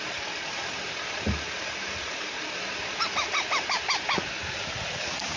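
Baby parrot giving a quick run of about eight short squawks in the middle, over a steady hiss. A single dull thump comes earlier, and a click near the end.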